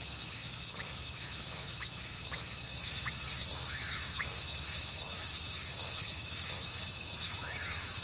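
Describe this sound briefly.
Steady insect chorus with a fine, even pulsing.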